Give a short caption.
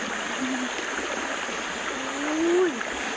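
Shallow stream running over rocks.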